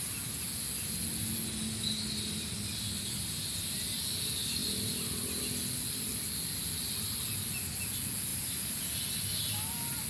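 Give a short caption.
Steady outdoor ambience: a continuous high-pitched drone over a low rumble.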